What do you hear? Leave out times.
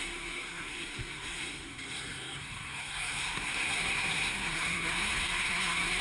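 Motorcycle engine running hard on track, with heavy wind rush over the microphone. The engine note climbs slowly and falls back several times as the bike accelerates and eases off through the corners.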